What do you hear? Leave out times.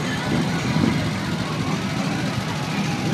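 Motorcycles and motor trikes rolling past slowly one after another, their engines running steadily at low revs, with crowd chatter.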